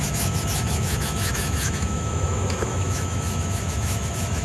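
Sparx hand stone rubbed along the steel blade of a freshly sharpened hockey skate: a steady rub, taking off the burrs left by the sharpening.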